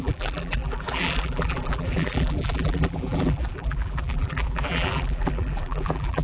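Wind buffeting the microphone in a small aluminium tinny at sea, with water splashing against the hull in short hissing swells every second or two and scattered knocks in the boat.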